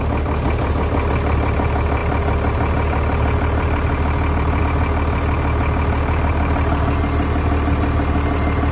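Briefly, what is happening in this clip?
Diesel engine of a Cat 320D2 excavator idling steadily, heard up close in the open engine bay.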